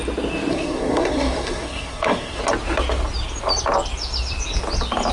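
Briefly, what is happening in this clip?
Knocks and clatter of an antique Singer treadle sewing machine head and its wooden cabinet being handled as the head is lifted up out of the cabinet.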